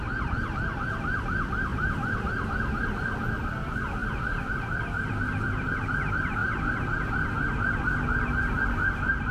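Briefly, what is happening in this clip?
Emergency vehicle siren in a fast yelp.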